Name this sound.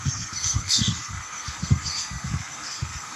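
bulbul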